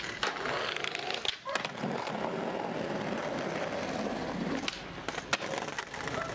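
Skateboard wheels rolling over pavement, a steady gritty rumble broken by several sharp clacks of the board striking the ground.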